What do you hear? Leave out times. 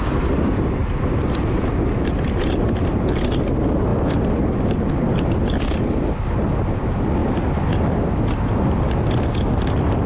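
Wind rushing over the microphone while riding a bicycle, a steady heavy rumble with scattered small clicks and rattles.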